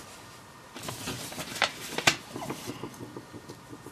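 Light handling noise: soft rustling and scratching with a few small clicks and taps, the sharpest two a little under two seconds in.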